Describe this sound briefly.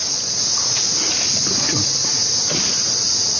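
Steady high-pitched drone of insects, cicadas or crickets, all through.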